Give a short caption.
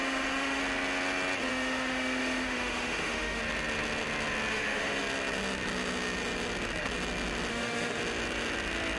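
Triumph Street Triple R 675 three-cylinder engine through an unbaffled Arrow exhaust, run hard at high revs: the pitch climbs under acceleration and falls as the throttle is eased for the corners, with a few abrupt pitch steps at the quickshifter gear changes. A steady rush of wind runs underneath.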